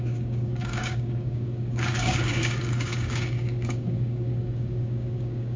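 Tabletop handling noise from a painting panel and brush: a short scrape about a second in, then a longer rustling scrape lasting about a second and a half. A steady low electrical hum runs underneath.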